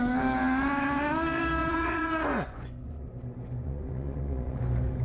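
A young man's long, drawn-out groan that rises slowly in pitch, then drops sharply and cuts off about two seconds in. A quieter low steady hum follows.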